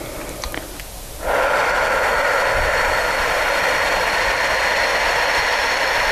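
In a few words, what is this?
breathing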